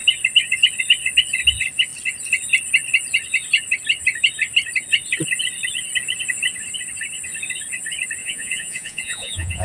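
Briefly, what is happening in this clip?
Insects, crickets, chirping in a fast, even pulsing rhythm over a steady high-pitched insect trill.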